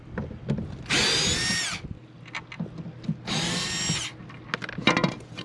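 Power drill-driver backing out screws: two runs of about a second each, the motor's whine dropping in pitch as the trigger is released, followed by a few sharp clicks.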